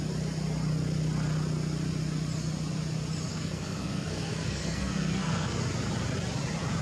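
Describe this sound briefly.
Engines of passing motor vehicles.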